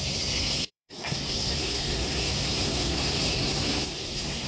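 Bitter gourd sizzling steadily in hot oil in a kadai, with a brief dropout to silence about half a second in.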